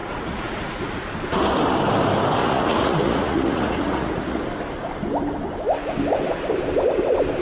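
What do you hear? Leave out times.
Ocean surf washing in steadily.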